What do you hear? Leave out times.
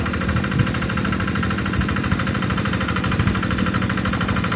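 Two-wheel hand tractor's single-cylinder diesel engine running steadily while plowing a flooded rice paddy.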